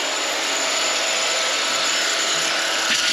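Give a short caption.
Corded handheld circular saw running steadily as it cuts along an MDF guide rail.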